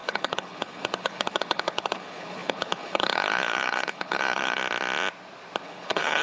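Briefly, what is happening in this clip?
A Casio mini keyboard note crunched up by a circuit-bent filter box whose knobs are being turned. It starts as a rapid stutter of clicks.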